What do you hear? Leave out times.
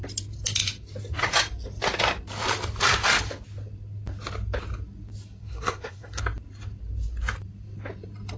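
Plastic stationery being handled and set into a hard plastic pencil box: a string of sharp clicks, taps and clacks with short pauses between them.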